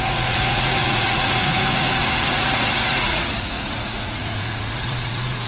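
Heavy truck engine working up a steep hairpin bend: a steady low hum with a hissing edge and a faint steady whine, which drop away about three seconds in. Near the end the engine note slowly rises in pitch.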